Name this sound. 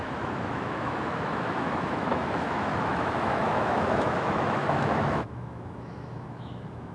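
traffic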